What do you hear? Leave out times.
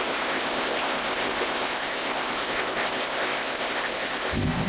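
Heavy rain pouring steadily.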